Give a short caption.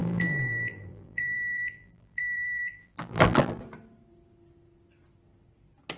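Microwave oven running with a steady hum that winds down as it finishes.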